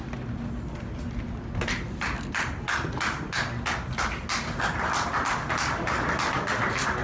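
Scattered clapping from a small group of people, starting about one and a half seconds in, growing thicker, then dying away near the end.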